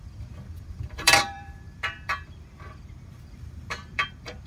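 Metal clanking as a steel tube is fitted against the bolts and rods of a homemade wheel rig: one loud, briefly ringing clank about a second in, then several lighter knocks, with a few quick ones near the end.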